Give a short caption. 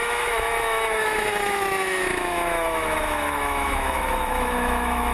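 Sport motorcycle engine at high revs on a race track, heard from onboard. Its pitch climbs under acceleration, dips briefly at each gear change and falls away under braking into corners, rising and falling over and over.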